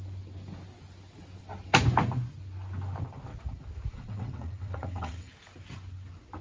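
Lumber knocking and clattering as a long wooden board is lifted off a stack and handled. There is one loud wooden knock about one and a half seconds in, then lighter knocks, all over a steady low hum.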